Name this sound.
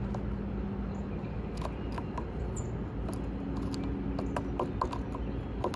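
bird pecking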